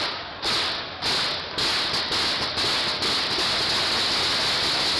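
Audience handclaps close to the microphone, sharp claps about twice a second at first, merging after about two seconds into continuous loud applause from the ringside crowd.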